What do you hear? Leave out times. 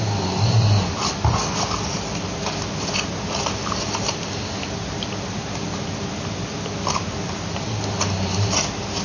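Folded paper being handled and fitted together by hand: soft rustles and small scratchy taps.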